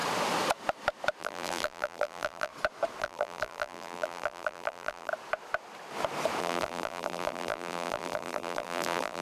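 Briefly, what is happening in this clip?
A stream running steadily over rocks.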